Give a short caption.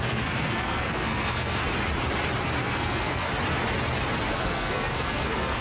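Steady rushing hiss of heavy rain and moving floodwater on a flooded street, with a low rumble underneath.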